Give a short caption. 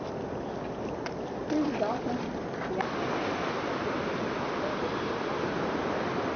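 Steady wash of ocean surf with wind on the microphone.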